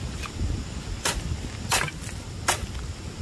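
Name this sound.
clicks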